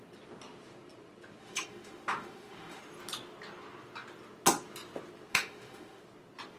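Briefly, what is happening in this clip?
Hands of a person signing in sign language striking and brushing each other, giving a handful of sharp, irregular taps and slaps. A faint steady hum is underneath.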